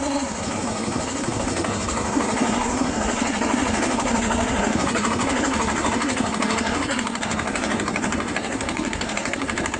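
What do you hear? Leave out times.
Stationary diesel engine of a portable borewell drilling rig running steadily under load, with a fast, even knocking beat.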